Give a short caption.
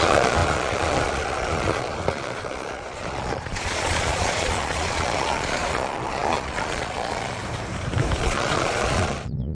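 Skis hissing and scraping steadily over rough, cupped spring snow on a descent, mixed with wind rushing on the microphone.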